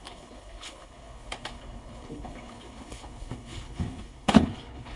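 Someone moving about a small room: light knocks and footsteps, then one loud thump with a short ring about four and a half seconds in.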